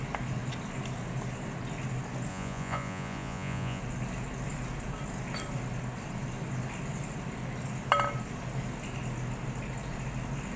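Wooden spoon stirring a moist shrimp-and-chive filling in a glass bowl. The spoon clinks against the glass now and then, about five times, and the loudest knock comes about seven and a half seconds in, over a steady low hum.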